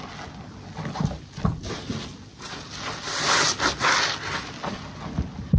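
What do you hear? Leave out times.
Soapy bath sponges squeezed and kneaded by hand in a basin of sudsy water: wet squelching and fizzing foam that comes in several surges. A few short dull thumps.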